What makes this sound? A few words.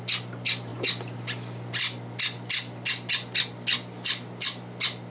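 bird chick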